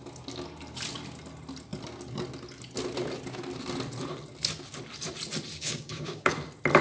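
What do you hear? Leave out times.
Stone pestle crushing and grinding garlic, turmeric, coriander and salt in a flat stone mortar, knocking and scraping stone on stone.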